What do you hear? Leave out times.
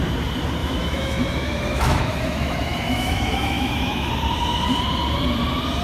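223 series electric train pulling out of the platform.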